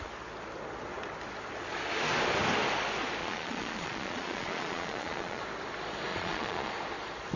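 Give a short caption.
Ocean surf.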